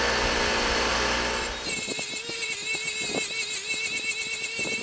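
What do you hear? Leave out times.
Bench grinder's wire wheel running with steel arbor press parts, a toothed pinion shaft and a toothed ram, held against it to strip rust: a harsh, scratchy hiss over the motor's whine that changes as the part is worked.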